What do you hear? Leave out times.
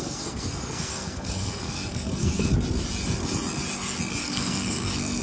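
Wind buffeting the microphone in gusts over the steady low rumble of a sportfishing boat's engine on the water.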